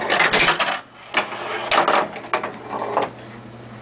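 Williams Star Trek: The Next Generation pinball machine clearing its balls in test mode: coils kicking the steel balls out and the balls clacking and rolling as they come down. A dense clatter fills the first second, then more clacks come about two and three seconds in, over a low steady hum.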